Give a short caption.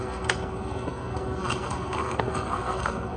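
Steady hum of sandwich-shop equipment.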